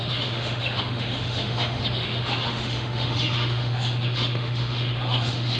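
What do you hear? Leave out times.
Many birds chirping in quick, overlapping calls, over a steady low hum.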